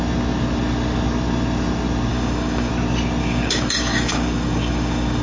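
Kitchenware clinking in a quick cluster of a few sharp clinks about three and a half seconds in, over a steady low hum.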